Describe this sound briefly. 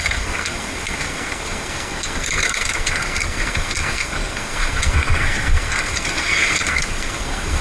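Via ferrata lanyard carabiners clinking and jangling against the steel safety cable as a climber moves along it, with many sharp metallic clicks and scrapes over a low rumble.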